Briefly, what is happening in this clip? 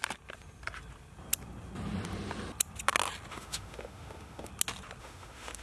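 A clear plastic tackle box being organized by hand: dividers clicking into their slots and plastic bait packaging crinkling, in scattered sharp clicks and short rustles.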